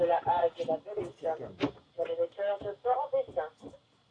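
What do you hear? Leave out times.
Men's voices talking in short phrases.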